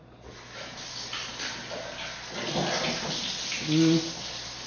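A steady hiss that starts about half a second in, with a short hummed voice sound about three-quarters through.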